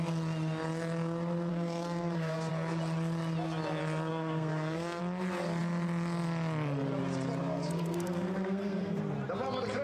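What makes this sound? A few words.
car engine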